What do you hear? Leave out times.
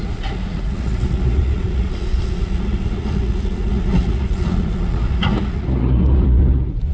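Split rear-loader garbage truck's diesel engine idling with a steady hum, with scattered knocks and thuds as bags are thrown into the rear hopper.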